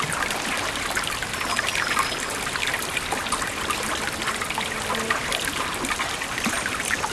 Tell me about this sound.
Texture of Water
A close perspective of a flowing stream with some birds in the background.
Australia, nature